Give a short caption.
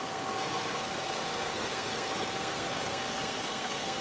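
Tiernay TT10 gas turbine running steadily, driving a generator, with a continuous rushing noise and a high whine.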